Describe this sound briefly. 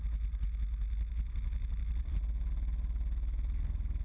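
ATV engine running with a steady low rumble, heard from a camera mounted on the quad, with three brief louder rushes of noise spread through.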